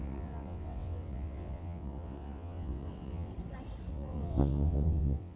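Outdoor background noise: a steady low rumble like wind on the microphone, with faint voices in the background and a louder burst of voices about two-thirds of the way in.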